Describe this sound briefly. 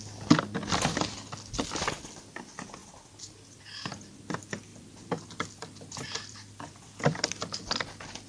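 Steller's jays hopping and pecking close to the microphone: scattered, irregular taps and clicks of claws and beaks on the feeding surface, with peanuts knocked about.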